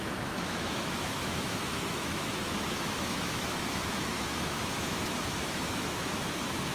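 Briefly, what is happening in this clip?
Steady rush of water churning out of a dam spillway, an even noise that does not change.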